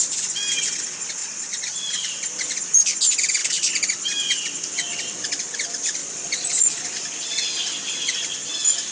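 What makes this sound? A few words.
birds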